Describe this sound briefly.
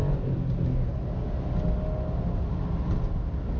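Mitsubishi Space Star's 1.2-litre three-cylinder petrol engine and tyre rumble heard from inside the cabin while driving.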